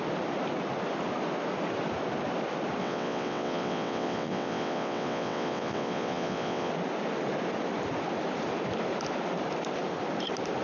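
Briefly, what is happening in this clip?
Steady rushing of a fast mountain river, an even unbroken noise.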